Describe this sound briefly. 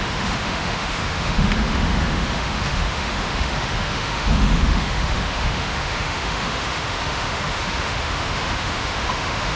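Steady rain falling, an even hiss.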